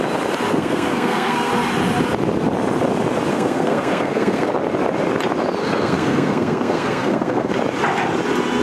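Volvo EC480DL excavator's diesel engine running steadily under load while its bucket tips a load of earth into a steel dump-truck bed. Brief whining tones come in about a second in and again near the end.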